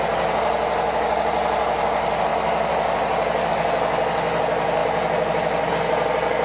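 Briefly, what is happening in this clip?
Harley-Davidson Street Glide Special's V-twin engine idling steadily through a Vance & Hines exhaust.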